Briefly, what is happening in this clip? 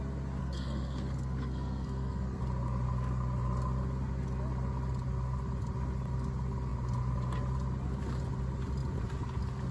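Diesel engines of a JCB 3DX backhoe loader and a Swaraj 742 XT tractor running steadily as the backhoe loads soil into the tractor's trailer. A few short knocks come through over the engine noise.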